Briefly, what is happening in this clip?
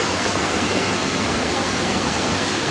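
A steady, even hiss that does not change, with no distinct sounds standing out.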